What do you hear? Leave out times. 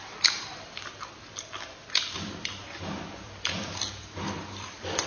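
Close-miked biting and chewing of crisp fried lotus root.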